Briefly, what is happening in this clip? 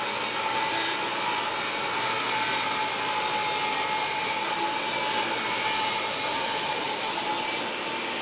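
Portable table saw running and ripping a 3/4-inch MDF board with a push stick.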